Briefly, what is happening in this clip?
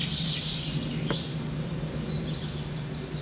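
Coal tit singing.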